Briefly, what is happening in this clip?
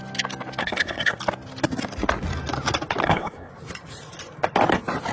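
Rusty rifle cartridges being pushed one after another out of an old AK-47 magazine, clicking and clinking against each other and the table.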